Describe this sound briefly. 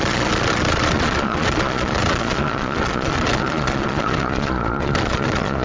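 Wind buffeting the microphone of a camera on a moving vehicle, mixed with road and drive noise and a faint steady whine.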